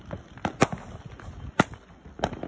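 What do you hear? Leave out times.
Aerial fireworks going off.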